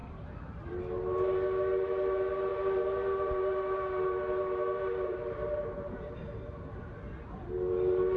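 Steam locomotive whistle blowing a chord of several notes at once: one long blast starting about half a second in and lasting about four seconds, then a second blast starting near the end, over the low rumble of the train.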